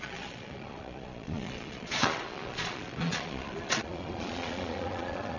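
Lumps of charcoal clattering onto the flat metal lid of a lagan pot as it is loaded with coals for dum cooking: a few sharp hits in the second half, over a steady background din.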